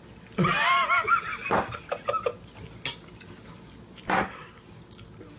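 A woman's pained cry without words, rising then falling in pitch, followed by whimpering sounds, as she reacts to the burning heat of a hot chili pepper. Two sharp knocks on the wooden table, about one and a half and four seconds in.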